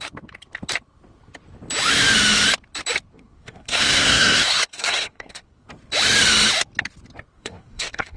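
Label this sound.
cordless drill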